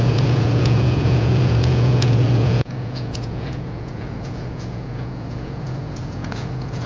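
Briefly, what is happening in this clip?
Steady low hum and background noise of a convenience store, with scattered light clicks.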